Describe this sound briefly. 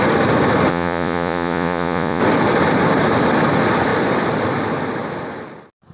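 Steady machinery noise from a New Holland combine harvester running while it unloads grain through its auger into a trailer towed by a tractor.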